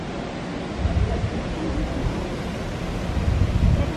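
Steady rushing of a jungle waterfall pouring into its rock pool, with irregular low rumbles of wind on the microphone.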